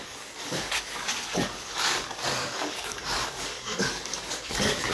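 Heavy breathing and grunting from two men grappling on the ground, in irregular breathy bursts, with the scuffle of bodies and clothing on the tiles.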